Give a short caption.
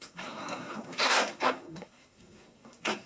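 A thick 4 cm plywood board being shifted across a wooden workbench and set into the bench's wooden vise: a string of irregular wooden knocks and scrapes.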